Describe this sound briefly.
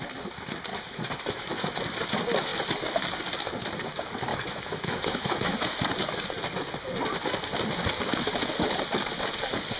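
Several gypsy cobs cantering through shallow stream water, their hooves churning up continuous heavy splashing.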